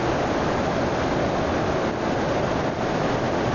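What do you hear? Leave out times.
Ravana Falls, a large waterfall, rushing steadily: a loud, even noise of falling water.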